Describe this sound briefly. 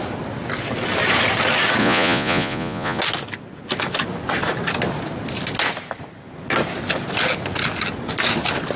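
Footsteps crunching through crusty snow.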